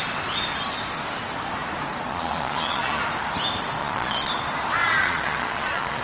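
Birds calling in the background: short, high chirps in small clusters, heard several times over a steady background hiss.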